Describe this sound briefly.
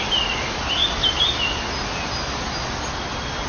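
Outdoor ambience: small birds chirping in quick short calls over a steady low background rumble.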